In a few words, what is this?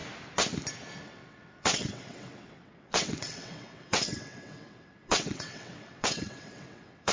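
gunshot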